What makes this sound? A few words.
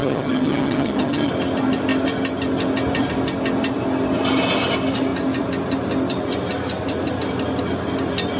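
slag chipping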